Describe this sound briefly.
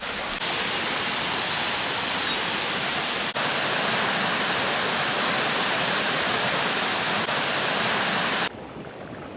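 Running water of a shallow mountain stream, a steady rushing hiss.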